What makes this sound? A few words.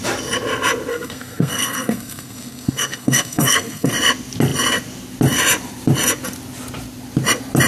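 lottery ticket scratching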